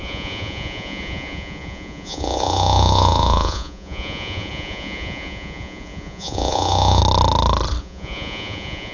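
Comic snoring in a steady cycle. A loud, rasping snore comes on each in-breath, about two and a half and six and a half seconds in, and between snores the out-breath carries a steady high whistle.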